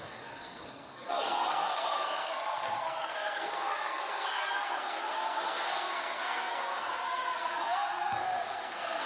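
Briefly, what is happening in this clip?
Basketball bouncing on an indoor court under the chatter and shouts of a packed crowd of spectators.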